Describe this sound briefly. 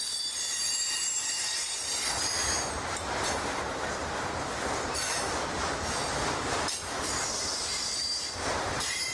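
Autorack freight cars of a passing train rolling by steadily.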